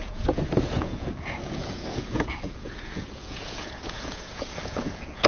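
Knocks and scrapes of a small plastic boat's hull shifting against the bank as a person climbs out of it, with one sharp, loud knock near the end, over wind rumbling on the microphone.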